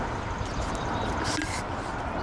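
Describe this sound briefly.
Paddling a plastic sit-on-top kayak: a steady low rumble of wind on the microphone.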